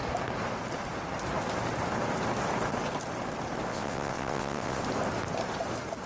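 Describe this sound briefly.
Heavy rain mixed with hail pelting a wet paved patio and puddles.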